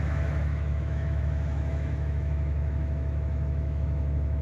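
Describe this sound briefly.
Engine and road noise inside the cab of a lorry cruising at motorway speed: a steady low drone.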